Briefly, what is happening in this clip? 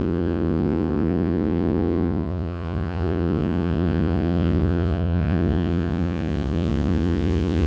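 Enduro dirt bike engine running steadily under way.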